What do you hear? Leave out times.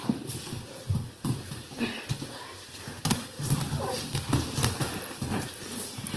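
Grappling on training mats: irregular thumps and scuffs of bodies and bare feet on the mats, with heavy breathing and grunts.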